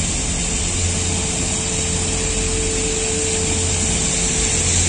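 Steady rushing noise of a wet city centre in the rain: traffic and water spray from fountains and wet ground, with a steady hum.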